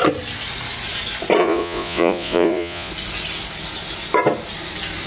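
Stainless-steel plates and dishes being handled, clinking and knocking several times against a steady hiss.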